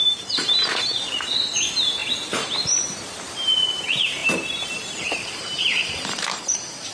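Small birds chirping repeatedly in short high calls. Scattered brief rustles and clicks of rope and cloth come as a rope is pulled off over a man's head, the sharpest about four and a half and six and a half seconds in.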